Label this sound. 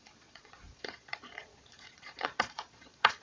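cardboard box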